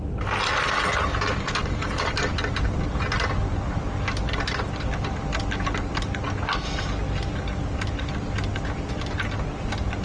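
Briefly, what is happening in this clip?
Red hydraulic floor jack being pumped by its long handle to lift a car: irregular metallic clicks and clacks from the handle and pump.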